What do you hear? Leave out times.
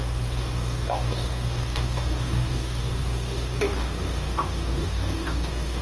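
A steady low electrical hum with about ten soft, irregular clicks and taps scattered through it, the small contact noises of someone signing silently.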